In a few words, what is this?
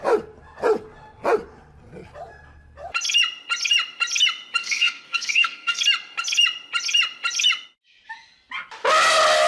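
dog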